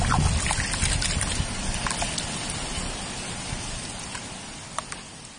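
Outdoor background noise with scattered small clicks and a crackle, the loudest near the start, fading out gradually toward the end.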